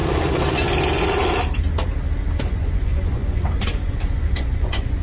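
Excavating chain being joined on an RM900 ballast cleaning machine: a loud burst of rapid rattling hammering for about two seconds, then a handful of sharp metal clanks, over the steady low hum of the machine.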